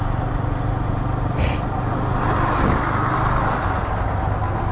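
Yamaha R15 motorcycle's single-cylinder engine running steadily at low road speed, with road and wind noise. A short hiss cuts in about one and a half seconds in.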